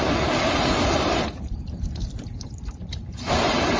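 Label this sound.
hose spray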